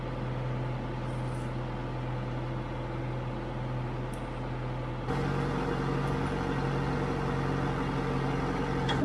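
An engine running steadily at a constant speed. About five seconds in it gets suddenly louder and brighter, and a single sharp knock sounds near the end.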